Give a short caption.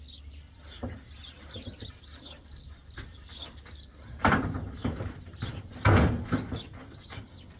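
Small birds chirping, with scattered knocks and clatters of wood and sticks being handled.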